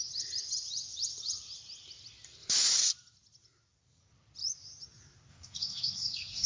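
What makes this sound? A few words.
gas valve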